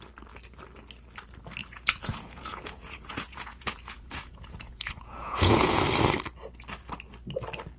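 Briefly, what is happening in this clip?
Close-miked mouth sounds of eating spicy cold naengmyeon noodles.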